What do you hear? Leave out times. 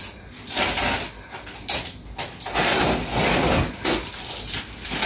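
Cardboard box being opened by hand.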